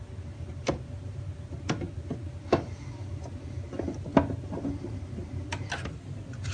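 Phillips screwdriver and screws clicking against the hard plastic lid of a mobility-scooter battery pack as the lid screws are put in: single sharp clicks about a second apart over a low hum, with a brief scraping rustle near the end.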